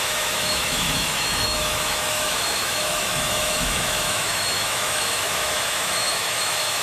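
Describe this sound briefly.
Hammer striking a steel chisel into a concrete wall.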